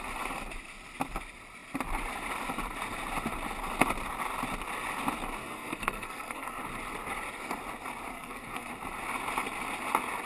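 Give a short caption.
Alpine-slide sled running down the track: a steady rushing scrape with scattered clicks and knocks.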